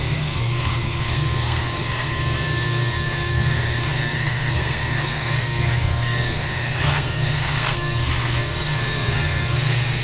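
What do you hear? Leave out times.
Electric beard trimmer running with a steady motor hum.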